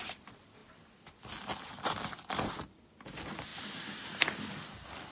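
Rustling and scraping of a black padded nylon carrying case's fabric being handled, with a single sharp click about four and a half seconds in.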